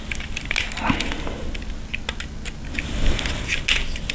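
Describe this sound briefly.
Scattered clicks and taps of a plastic switch board being handled and wired, a small screwdriver working its terminal screws.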